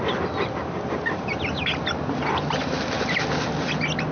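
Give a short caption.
Hens dust-bathing in sand: scattered soft clucks among small scratching and pecking ticks.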